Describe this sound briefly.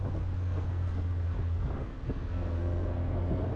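Car engine pulling through the gears while driving, its note rising under acceleration and dropping back several times, over a steady low drone of road and wind noise.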